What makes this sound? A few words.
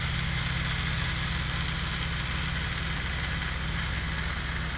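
engine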